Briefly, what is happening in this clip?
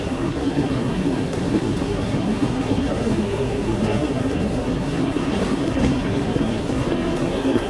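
Passenger train wheels rumbling and clattering over points and a diamond crossing, heard from a coach window, with short wheel squeals.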